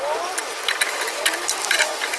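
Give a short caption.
Light, irregular metallic clinks and scrapes of hand work at a drill press: an M5 tap being set in the chuck and a round aluminium block shifted on the cast-iron table.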